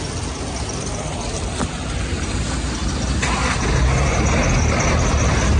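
A motor vehicle's engine running nearby, a low steady hum that grows louder about three and a half seconds in, over the rustle and scrape of a woven sack being hauled out of a car boot.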